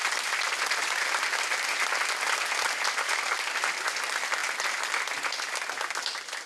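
Audience applause: a roomful of people clapping steadily, thinning out and dying away near the end.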